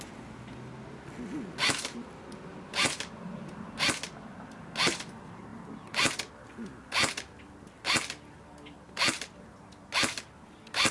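Tokyo Marui MP5SD6 airsoft electric gun (AEG) firing single shots, about one a second, ten in all, starting about one and a half seconds in.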